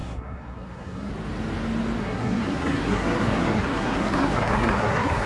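A Volkswagen saloon taxi drives up the road and pulls over to the kerb, its engine and tyre noise growing louder as it approaches.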